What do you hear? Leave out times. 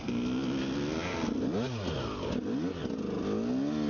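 KTM 125 SX two-stroke single-cylinder dirt bike engine revving up and down constantly while being ridden off-road, its pitch rising and falling with each blip of the throttle.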